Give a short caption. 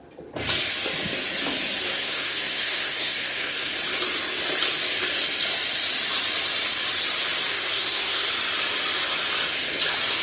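A short click.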